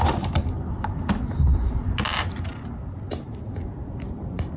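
Small ABS plastic LEGO pieces clicking and tapping as they are pressed onto a build, a few scattered clicks with a louder short clatter a little past two seconds in.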